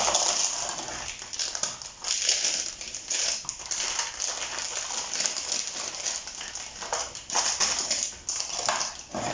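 Paper tea sachets rustling and crinkling as they are handled, pulled from their carton and pushed into a plastic tea box, in many short irregular crinkles.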